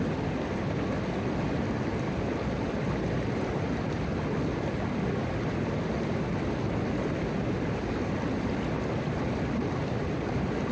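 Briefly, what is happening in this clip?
Shallow river flowing steadily over stones: an even, unbroken rush of running water.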